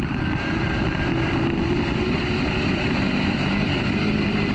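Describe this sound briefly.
Dirt-track race car engine at racing speed, heard loud from inside the car.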